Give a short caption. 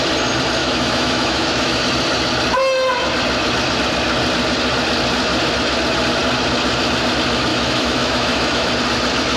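Victorian Railways T class diesel-electric locomotives passing close by at the head of a grain train, engines running loud and steady.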